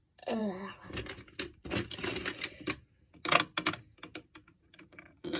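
Plastic lip-product tubes and cases clicking and knocking against a plastic makeup organiser as they are slotted into its compartments: an irregular run of light taps and clacks.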